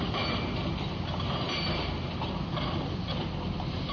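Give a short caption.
Heavy diesel quarry machinery running loud and steady: a tipper truck and excavators working, with a dense, fast mechanical clatter.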